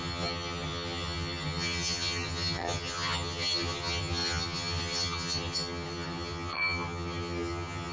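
Water poured from a steel tumbler into a stainless steel pot of cut raw banana pieces, splashing and trickling. A single sharp metallic clink near the end.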